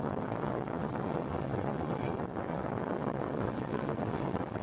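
Wind buffeting a microphone held out of a fast-moving passenger train's window, over the steady running noise of the train on the track.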